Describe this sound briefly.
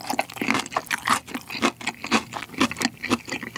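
Close-miked eating sounds: Chapagetti black-bean instant noodles slurped and chewed, a constant run of wet mouth clicks and smacks.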